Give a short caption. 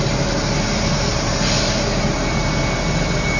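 Ready-mix concrete mixer truck's diesel engine running steadily.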